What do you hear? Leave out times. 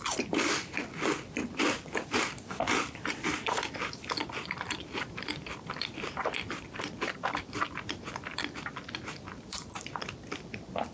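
Crisp crunching and chewing of a chocolate-coated Loacker wafer bar being bitten and eaten, close to the microphone.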